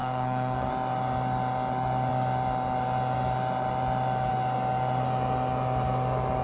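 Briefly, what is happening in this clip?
Gas-powered leaf blower engine running steadily, heard from about 165 feet away as a distant drone that grows gradually louder as it is approached.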